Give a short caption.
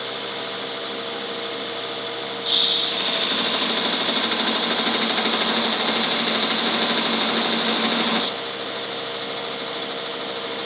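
Wilton Square Wheel 2x72 belt grinder running at full single speed, its 1725 RPM motor directly driving a 10-inch drive wheel at about 4500 surface feet per minute.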